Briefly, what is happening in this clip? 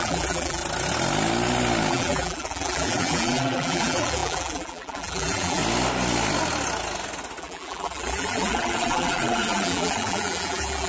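Tractor engine running steadily under load.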